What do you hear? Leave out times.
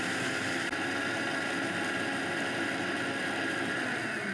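Sujata Multimix mixer grinder's 900-watt motor running at speed, grinding dry rice to powder in its steel jar.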